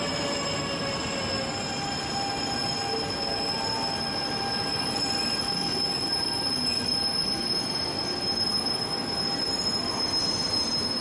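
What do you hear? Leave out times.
E2-series Shinkansen train arriving along the platform and slowing. A whine of several tones falls steadily in pitch over a running rumble as it decelerates.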